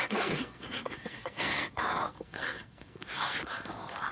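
Close, breathy whispering and puffs of breath into a dummy-head binaural microphone, in short irregular bursts, some with a soft voiced giggle.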